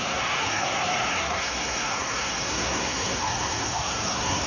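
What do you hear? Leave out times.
MTR C-Train metro train running through a station platform at speed without stopping.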